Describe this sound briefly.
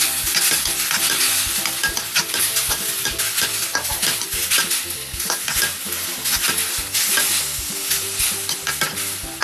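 Metal spatula scraping and clinking against a steel wok while fern shoots and prawns stir-fry in sizzling oil and sauce, with many quick, uneven strokes over a steady sizzle.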